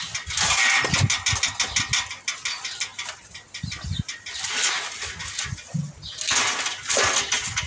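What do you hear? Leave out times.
Pruning shears snipping grapevine canes: a few sharp, separate clicks.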